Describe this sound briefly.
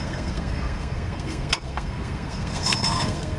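Steady street traffic hum.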